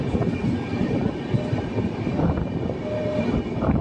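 Passenger train coaches running through a tunnel, heard from inside a coach at an open barred window: a loud, steady rumble and rattle of wheels on rail, closed in by the tunnel walls. A faint thin whine runs through it, and a short squealing note comes a little after three seconds in.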